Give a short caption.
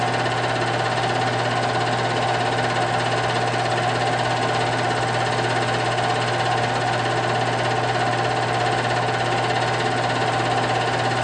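Film projector running: a steady whir and clatter of its motor and mechanism.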